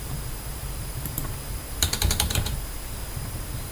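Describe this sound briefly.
Computer keyboard typing.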